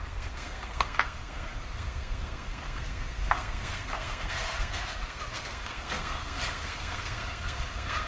Yesler/Washington Service Alley, Seattle, WA, USA - Blocked In (Underground Tour 2.5)
Above ground, walking along alley with loose gravel. Contractor's van, with metal ladder mounted on top, passes by, pauses while driver asks about vehicles blocking him in, continues north. "Bill Speidel's Underground Tour" with tour guide Patti A. Stereo mic (Audio-Technica, AT-822), recorded via Sony MD (MZ-NF810).